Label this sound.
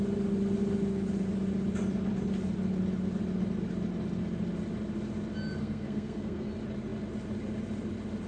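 bus engine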